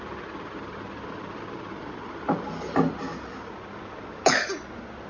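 Brass vessels being set down on the shelves of a display cabinet: two knocks about two and a half and three seconds in, then a louder, brighter clink about four and a half seconds in, over a steady background hum.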